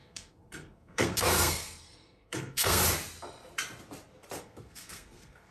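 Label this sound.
wood knocking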